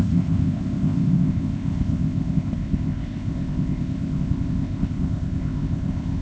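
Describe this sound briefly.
Steady low rumble of room background noise, unchanging throughout, with no other distinct sounds.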